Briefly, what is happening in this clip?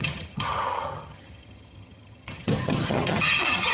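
A few breathy gasps.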